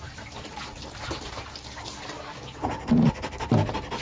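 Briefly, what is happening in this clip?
Dirty water poured from a portable spot cleaner's tank into a plastic bucket.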